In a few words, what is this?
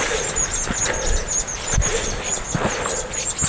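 footsteps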